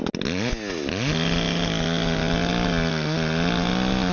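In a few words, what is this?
chainsaw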